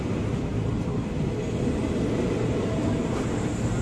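Commuter electric multiple unit train running past close by, a steady rumble of its wheels on the rails.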